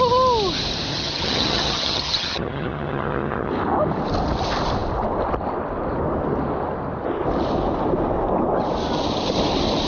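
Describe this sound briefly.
Breaking ocean surf and churning whitewater rushing and splashing around a bodyboard during a wave ride, with wind buffeting the microphone.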